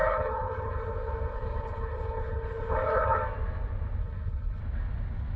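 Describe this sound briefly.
Amtrak Auto Train locomotive's multi-chime air horn.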